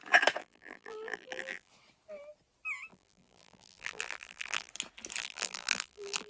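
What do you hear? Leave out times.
Crumpled paper and small bits of trash crackling as they are stuffed into a plastic toy garbage truck's hopper, in several bursts. A steady, slightly wavering tone carries on between the bursts.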